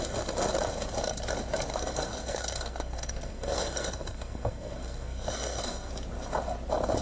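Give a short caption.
Plastic packaging crinkling and rustling as a plastic-covered diamond painting canvas and its kit bags are handled. It comes in two stretches of crackly rustle with a short lull between them.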